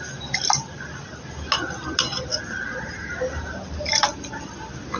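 A handful of sharp, separate clicks and taps of a steel spoon knocking against the clay pot as soaked raw rice is spooned into the heated water.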